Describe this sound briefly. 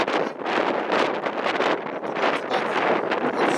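Wind buffeting the camera's microphone: a loud, gusty rushing that rises and falls in strength.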